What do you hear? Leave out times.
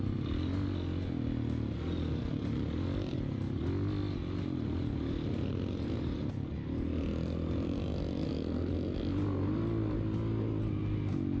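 Single-cylinder Honda trail motorcycle running at moderate, fairly steady revs while being ridden, the pitch rising and falling a little, with frequent rattles and clicks over the rough trail.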